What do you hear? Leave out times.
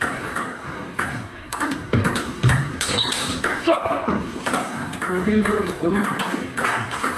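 Table tennis balls clicking off bats and bouncing on the tables in quick back-and-forth rallies, with voices talking in the background.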